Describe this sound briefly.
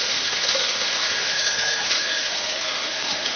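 Water splashing and trickling steadily into an aquaponics fish tank.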